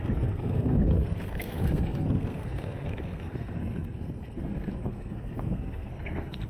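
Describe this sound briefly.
Mountain bike descending a dirt trail: a steady low rush of wind on the microphone mixed with tyre noise on dirt, with sharp rattles from the bike over bumps.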